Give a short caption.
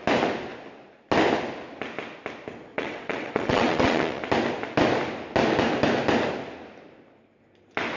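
Aerial fireworks going off overhead.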